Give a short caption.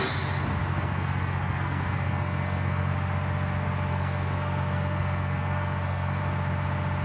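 Cat 992 wheel loader's diesel engine running steadily as it lifts and tips a 22-yard dragline bucket.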